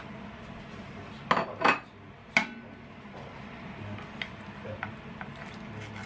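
A metal spoon and a ceramic plate clinking: three sharp clinks about a second and a half to two and a half seconds in, the last one ringing briefly, then a few lighter taps.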